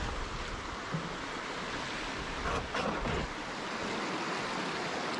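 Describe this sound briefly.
Shallow river rapids rushing steadily around a canoe, with a few short knocks.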